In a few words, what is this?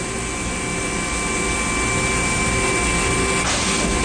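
machining center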